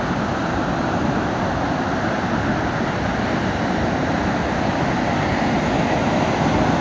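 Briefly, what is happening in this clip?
Ocean surf breaking and washing up a sandy beach.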